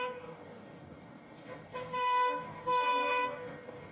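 Indian Railways locomotive horn: a blast that ends just after the start, then a short toot and two louder half-second blasts in quick succession, as two trains cross at a station.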